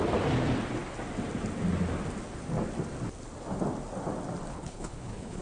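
Thunderstorm: a thunderclap breaks in under half a second in and rolls on in several rumbling swells over steady rain.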